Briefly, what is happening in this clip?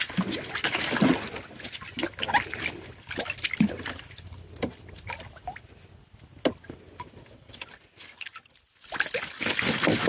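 Toulouse and Emden geese bathing in shallow water, splashing. Several bursts of splashing.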